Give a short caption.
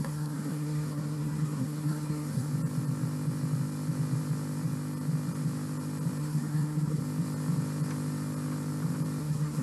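Steady low electrical hum with hiss on the audio track of old home-video tape.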